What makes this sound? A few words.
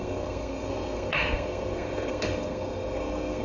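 cooking pot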